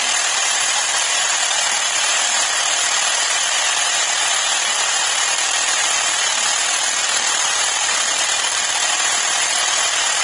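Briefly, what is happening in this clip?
The motor-driven belt and pulleys of a 3D-printed scale blown Hemi model spin up and run at a steady, high-pitched whir, buzzing like a small power drill.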